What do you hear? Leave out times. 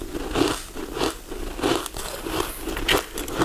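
Crunching and chewing of refrozen ice coated in matcha powder: repeated bites into a slab of ice, with a constant run of sharp crackles as the pieces are chewed.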